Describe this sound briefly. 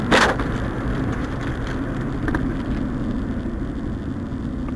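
Road and engine noise inside a car's cabin while driving.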